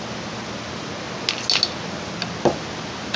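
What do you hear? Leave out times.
Plastic pump cylinder of a garden pressure sprayer being handled and taken apart, giving light clicks and knocks.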